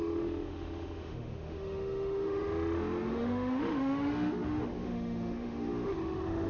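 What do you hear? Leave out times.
KTM 890 SMT's 889 cc LC8c parallel-twin engine under way.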